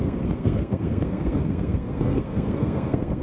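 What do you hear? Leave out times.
Wind rushing and buffeting over the microphone of a camera on a Honda Africa Twin CRF1000L motorcycle at about 105 km/h on the highway. It is a steady, low rush with no clear engine note standing out.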